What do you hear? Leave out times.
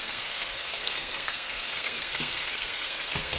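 Cornstarch-coated chicken pieces frying in a skillet of hot oil, a steady sizzle with a few faint clicks.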